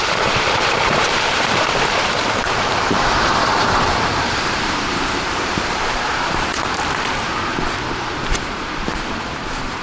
path of seasons, ponds, maribor - tight embrace of frozen rain
beloved trees are breaking all over